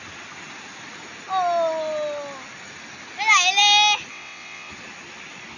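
Steady rush of a shallow stream flowing over rocks below a weir spillway. Over it a voice calls out twice without words: a long falling 'ooh' about one and a half seconds in, then a louder, higher, wavering shout around three and a half seconds.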